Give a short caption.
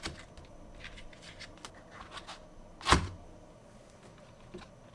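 Chrome sockets and a ratchet clicking and clinking as they are set by hand into a foam inlay in a metal tool case.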